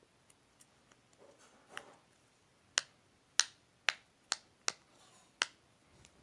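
Bubbles of a small silicone pop-it fidget toy being pressed through with the fingers, popping in six sharp clicks over about three seconds after some soft handling.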